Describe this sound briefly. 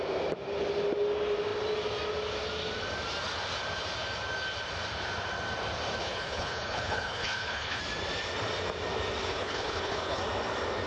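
Boeing 747-400's four turbofan engines whining steadily at taxi power.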